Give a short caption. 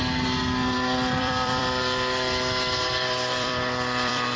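Model airplane's engine and propeller droning overhead.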